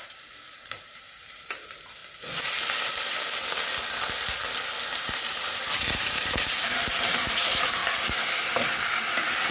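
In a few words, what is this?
frying food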